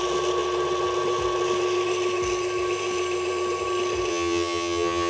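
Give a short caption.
Electric stand mixer running at a steady speed, its motor giving a constant hum with a whine above it. The wire whisk beats a thick, emulsified Caesar dressing in a stainless steel bowl.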